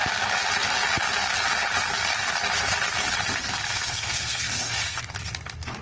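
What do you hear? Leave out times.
Water lily seeds popping in hot sand in a metal karahi while being stirred: a dense crackle of tiny pops over the scrape of moving sand.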